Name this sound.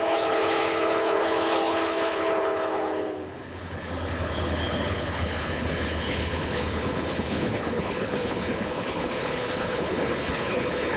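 freight train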